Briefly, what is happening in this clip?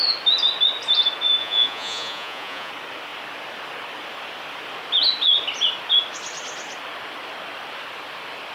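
Male blue-and-white flycatcher singing.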